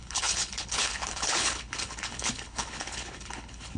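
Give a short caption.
Plastic wrapper of a Prizm basketball trading-card pack being torn open and crinkled by hand, in two bursts.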